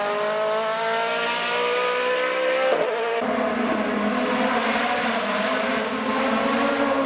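Hill-climb racing car engines at full throttle. The first engine climbs steadily in pitch as the car accelerates. After an abrupt change about two and a half seconds in, a second car's engine holds a high, steady note and drops in pitch near the end.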